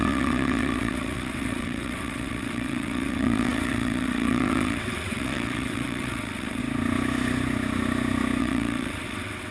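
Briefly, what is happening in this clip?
ATV engine running as it is ridden along a rough trail.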